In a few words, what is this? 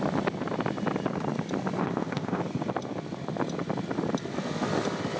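scooter engine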